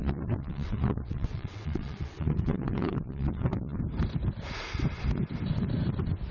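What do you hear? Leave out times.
Strong, gusty wind buffeting the microphone in a rough low rumble, the gust front of an approaching thunderstorm.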